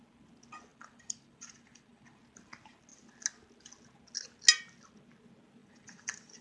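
Scattered faint crunches and clicks of popcorn: a small dog chewing popcorn off the table, and a child's fingers picking through popcorn and loose kernels on a metal tray. The loudest crunch comes about four and a half seconds in.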